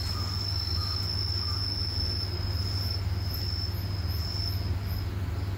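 An insect trilling: one steady high tone that fades out about four and a half seconds in, over a low steady rumble.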